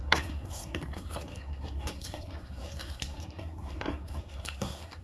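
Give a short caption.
Close-miked chewing and mouth sounds of people eating noodles and fried chicken, with many short sharp clicks, over a low steady hum.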